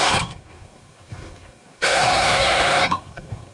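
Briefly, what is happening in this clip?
Cordless drill cutting into steel flat bar in six separate bursts.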